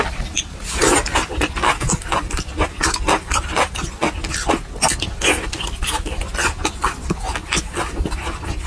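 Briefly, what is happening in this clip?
Close-miked mouth sounds of a person eating fatty braised pork.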